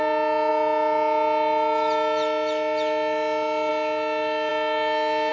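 Train locomotive horn sounding one long, steady blast of about six seconds, several tones at once. It cuts off sharply.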